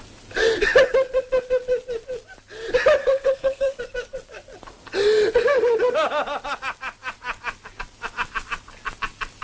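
A person laughing hard in three long bouts of rapid, high-pitched ha-ha pulses, the last one trailing off into fainter, quicker pulses before it stops.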